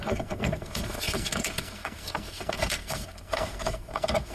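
Irregular sharp clicks and plastic knocks as a screwdriver with a long Torx T8 bit turns out a screw holding the steering column cowls together.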